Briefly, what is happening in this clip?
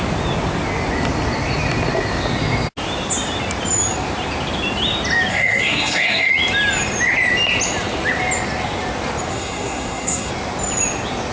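Songbirds singing and chirping in woodland over a low steady rumble.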